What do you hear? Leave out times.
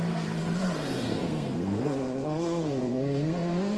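A run of short clips of rally cars, among them a Škoda Fabia R5, powering through gravel corners. Each engine revs up and drops back again and again through gear changes and lifts off the throttle, over the hiss of tyres on loose gravel.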